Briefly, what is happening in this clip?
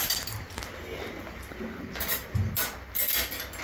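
Metal dishes and utensils clinking and clattering as they are handled, in irregular sharp clicks.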